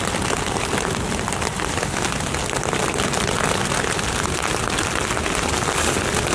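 Rain falling on tent fabric, heard from inside the tent: a steady hiss with many separate drop taps.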